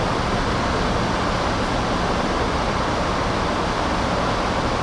St NE, Atlanta, GA, USA - Saturday afternoon in the city
The sound of Atlanta on a Saturday afternoon, as heard from a patio of a condo. The traffic wasn't particularly heavy, but cars are still heard prominently. At certain points, muffled sounds from the condo behind the recorder bleed into the microphones. It was gusty, so subtle wind sounds can also be heard. Minor processing was applied in post.
[Tascam DR-100mkiii, on-board uni mics & windmuff]